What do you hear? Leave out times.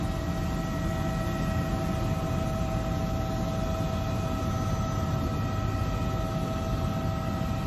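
Helicopter in flight heard from inside the cabin: a steady low rumble of rotor and engine with a constant whine over it.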